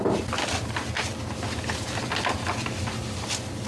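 Scattered light clicks and knocks of office things being handled, with a few soft rustles, over a low steady room hum.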